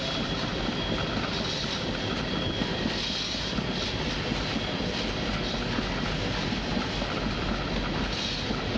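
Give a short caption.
Freight train rolling along, heard from aboard: a steady, loud rumble and rattle of wheels on the rails.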